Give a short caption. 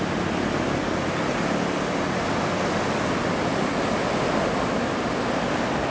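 Large typhoon surf breaking and washing up the beach as a steady, loud rush of noise that swells and eases with the sets.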